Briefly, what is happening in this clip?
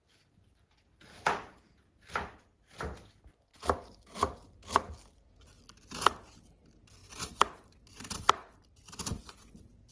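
Knife chopping on a cutting board.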